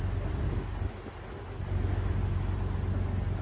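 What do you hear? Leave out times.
Fishing boat's engine running steadily at trolling speed, a low drone under wind and the rush of the wake water.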